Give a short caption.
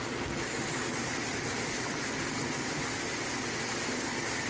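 Water spilling from a stone-wall spout into a small pool, with the pool water churning: a steady, even rush and splash of falling water.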